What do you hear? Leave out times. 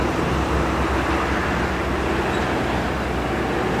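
Highway traffic.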